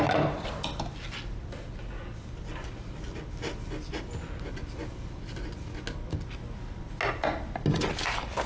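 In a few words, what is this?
pen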